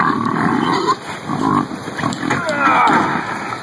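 Pigs grunting and squealing as they wait to be fed, with one squeal about three seconds in that slides down in pitch.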